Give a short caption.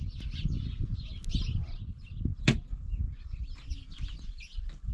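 Metal-headed hand digging tool striking stony ground.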